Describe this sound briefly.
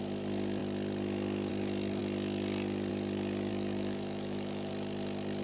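Homemade hot-air rework station running: its blower motor gives a steady hum.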